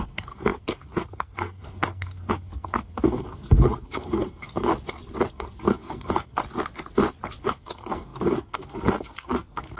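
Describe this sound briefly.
Close-miked chewing of chalk.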